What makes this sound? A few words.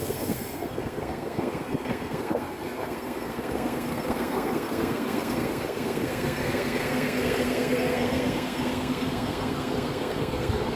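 metro train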